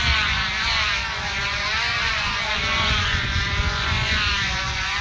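Two control-line combat model airplanes' small two-stroke engines running with a high buzzing whine, the pitch swinging up and down in a steady cycle as the planes circle the pilots.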